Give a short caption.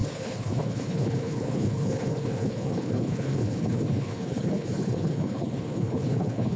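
Fishing vessel's machinery running steadily: a loud, even hiss with a faint steady hum.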